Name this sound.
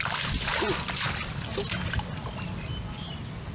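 water splashing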